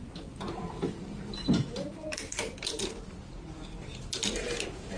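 Sharp clicks and ticks from a badminton racket being strung on a stringing machine, as the string and clamps are worked: a single click about one and a half seconds in, quick clusters of clicks around two and three seconds in, and another cluster near the end.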